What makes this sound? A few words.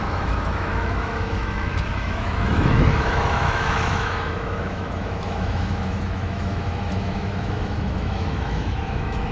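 engine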